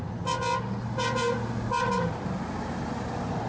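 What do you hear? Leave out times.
Vehicle horn sounding a series of short toots on one note: a few light taps.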